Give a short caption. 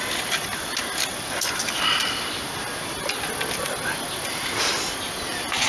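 Scattered light clicks and rustles of plastic cord being pulled and knotted around a bamboo stool's metal ring, over a faint steady hiss.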